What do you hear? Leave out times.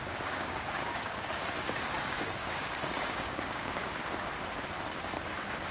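Steady rain falling, an even, continuous hiss.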